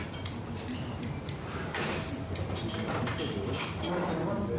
vienna, argentinierstrasse, butcher - wien, argentinierstrasse, fleischerei, imbiss
cityscapes, recorded summer 2007, nearfield stereo recordings
international city scapes - social ambiences and topographic field recordings